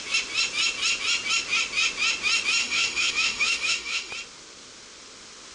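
A falcon giving a rapid series of harsh cacking calls, about four a second, which stop about four seconds in.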